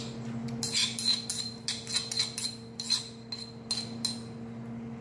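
A metal spoon scraping and tapping inside a granite mortar, emptying pounded papaya salad into a bowl: a quick run of scrapes and clinks that stops about four seconds in.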